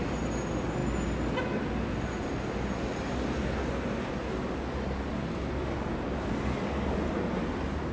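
City street traffic noise: cars and taxis running along the road, a steady rumble of engines and tyres. Two short sharp clicks sound near the end.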